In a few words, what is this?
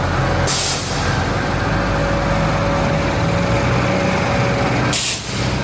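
baling press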